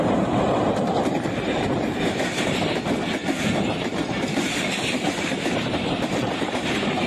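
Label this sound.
passenger train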